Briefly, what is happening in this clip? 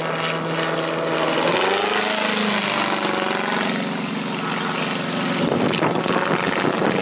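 Wallis autogyro's piston engine and propeller droning overhead.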